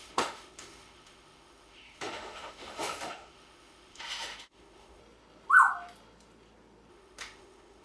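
African grey parrots making clicks and short scratchy noises, with one loud, short call falling in pitch about five and a half seconds in.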